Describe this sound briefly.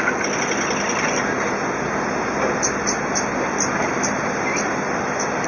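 A small bird chirping faintly.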